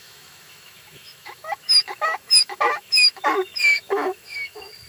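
Donkey braying: a rapid run of alternating hee-haw calls, starting about one and a half seconds in and tapering off near the end.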